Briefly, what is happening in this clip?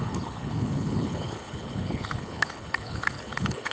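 Horse cantering over sand arena footing.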